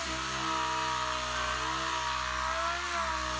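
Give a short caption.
Air-powered DA (dual-action) sander running steadily as it grinds body filler with a coarse 36-grit disc. Its whine wavers slightly in pitch as the pad is pressed and moved, over a steady hiss.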